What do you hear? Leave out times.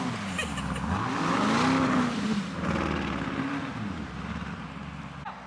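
Lamborghini Urus's twin-turbo V8 revving as the SUV pulls away on a snow-covered road.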